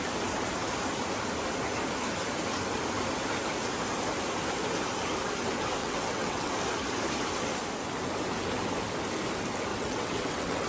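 Lay-Z-Spa inflatable hot tub with its air-bubble massage system running: the water churns and bubbles in a steady rush, with the air blower running beneath it.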